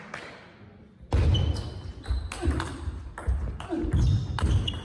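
A table tennis serve and rally: after a short hush for the serve toss, the celluloid ball clicks off the bats and table in quick alternation, several hits a second. Players' feet thud on the hall floor, with short shoe squeaks.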